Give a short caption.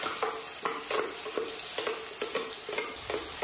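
Blended chilli, shallot, garlic and turmeric paste hitting hot oil in a pan: loud sizzling and spitting, with repeated sharp knocks of the blender jug against the pan as the thick paste is shaken out.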